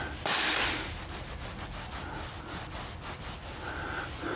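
Microfibre towel wiping cleaner residue off a leather car seat: one loud swipe about half a second in, then quieter steady rubbing.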